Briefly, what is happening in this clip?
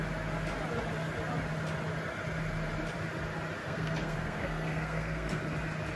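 Busy street background: steady traffic noise and people's voices talking, with a low hum that drops out briefly a few times.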